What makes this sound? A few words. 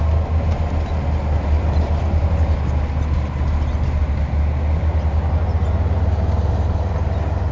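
heavy machinery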